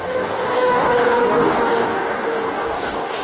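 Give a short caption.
A MARC commuter train led by an HHP-8 electric locomotive passing close at speed.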